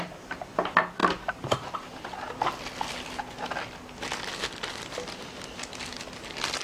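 A few light knocks and clicks as a power adapter and its cord are set down on a wooden table, then a thin plastic bag crinkling as it is handled from about a third of the way in.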